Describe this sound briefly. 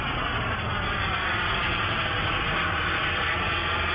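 Twin-turbine radio-controlled A-10 Thunderbolt model jet flying past.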